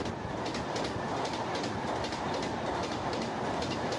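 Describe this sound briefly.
WAP-4E electric locomotive's horn sounding on the approach: a brief higher two-note toot.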